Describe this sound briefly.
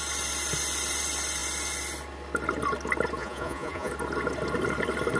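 Scuba diver breathing through a regulator underwater: a short hiss of air at each inhalation.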